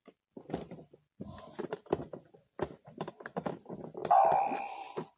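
Toy packaging being handled: a run of irregular taps, knocks and rustles, then a held pitched sound about four and a half seconds in and again right at the end.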